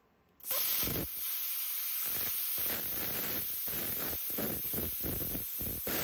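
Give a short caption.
BESTARC BTC500DP plasma cutter cutting quarter-inch steel plate.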